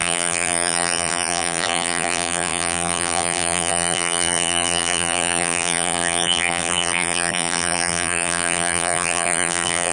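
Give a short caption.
Outdoor nature ambience: a steady high-pitched insect drone over an even hiss, with a few short bird calls scattered through.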